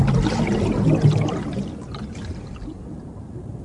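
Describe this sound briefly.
Underwater water noise.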